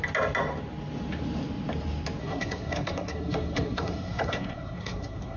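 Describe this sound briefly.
Scattered light clicks and knocks.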